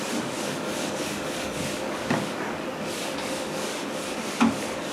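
Whiteboard eraser wiping across a whiteboard in quick repeated strokes, with two light knocks partway through.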